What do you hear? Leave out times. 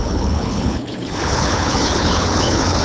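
Evening chorus of crickets and other insects.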